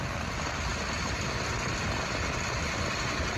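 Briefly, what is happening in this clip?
Allis-Chalmers 8070 tractor's six-cylinder diesel engine running steadily with a deep rumble.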